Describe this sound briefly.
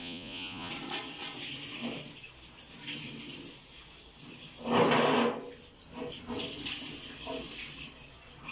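Tap water running and splashing into a stainless-steel sink while a large metal tray is scrubbed and rinsed, with irregular clanks and knocks of the tray and louder splashing surges now and then.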